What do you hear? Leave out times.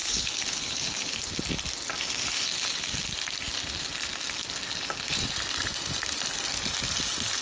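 Marinated chicken pieces sizzling and frying in hot oil in a stainless steel pan.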